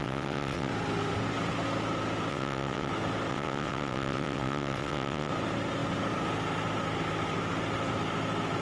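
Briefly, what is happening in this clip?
New Holland Dabang 85 hp tractor engine running steadily under load, pulling a puddler through a flooded paddy field.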